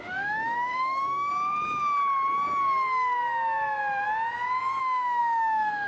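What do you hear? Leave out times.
An emergency vehicle siren wailing.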